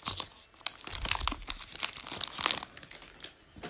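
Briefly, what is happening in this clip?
Foil wrapper of a 2020 Mosaic NFL trading card pack crinkling as it is torn open and peeled off the cards.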